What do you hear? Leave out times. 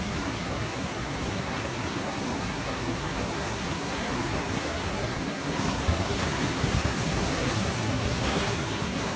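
Sea surf breaking and washing over coastal rocks.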